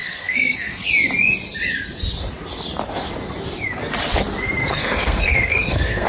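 A songbird singing faintly, repeating short whistled phrases, with a few soft clicks and low thumps scattered through.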